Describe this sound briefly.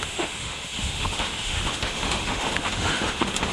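Mountain bike riding down a dirt trail: steady tyre and wind noise with the bike clattering over bumps.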